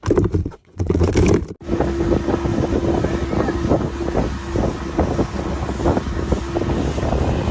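Small fishing boat underway: its engine runs steadily with water and wind noise on the microphone. Before that, the first couple of seconds hold short choppy sounds that stop with a sudden cut.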